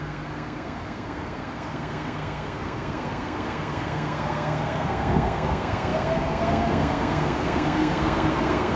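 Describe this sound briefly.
Tokyo Metro 02 series subway train pulling into an underground station platform, its wheels and motors rumbling louder as it comes close and runs past.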